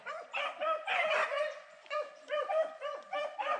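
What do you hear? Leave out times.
A pack of beagles baying on a rabbit's trail, many voices overlapping in rapid, continuous cries.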